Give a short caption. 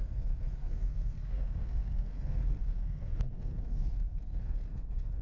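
Vehicle engine running with a steady low rumble, heard from aboard the moving vehicle.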